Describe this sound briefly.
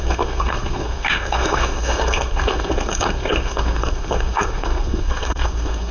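Close-miked chewing of glass noodles and seafood, with many small wet clicks. There are a few louder slurps.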